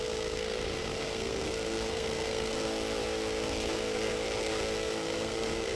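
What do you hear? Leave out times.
Motorcycle engine running loud and steady at cruising revs.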